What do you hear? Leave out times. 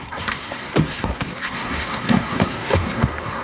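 Inside a car.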